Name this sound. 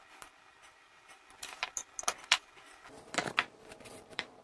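rubbing metal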